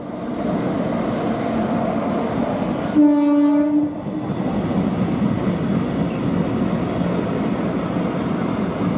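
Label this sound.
train horn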